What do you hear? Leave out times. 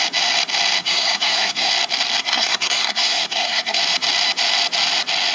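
P-SB7 ghost box sweep radio hissing with static as it scans the band.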